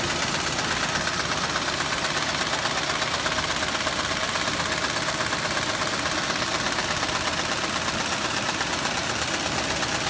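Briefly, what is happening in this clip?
Soudronic FBB 400 can-body welding line running, a loud, steady, dense machine noise.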